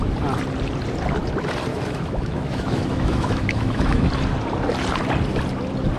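Kayak paddles dipping and splashing beside an inflatable tandem kayak, with water lapping and wind on the microphone. A steady low hum runs underneath.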